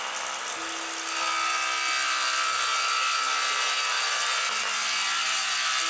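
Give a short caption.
Forstner bit boring into hardwood on a benchtop drill press with a brushless motor: a steady cutting hiss of the bit shaving wood.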